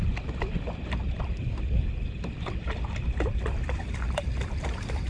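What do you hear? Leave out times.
Aboard a small fishing boat at sea: a steady low rumble with many small irregular knocks and splashes of water against the hull.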